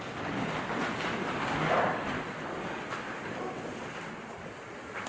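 Congregation sitting down in the pews after the opening prayer: a steady rustling and shuffling noise, with a couple of knocks near the end.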